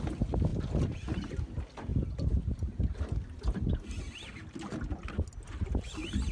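Wind rumbling on the microphone over a small fishing boat, with water against the hull and irregular knocks and handling bumps. The sharpest knock comes about five seconds in.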